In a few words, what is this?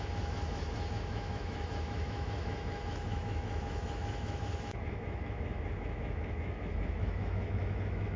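diesel locomotive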